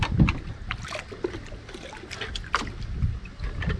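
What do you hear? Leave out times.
Water splashing and dripping, with a few light plastic knocks, as a yellow plastic fish basket is lifted out of the water, in a run of short irregular splashes.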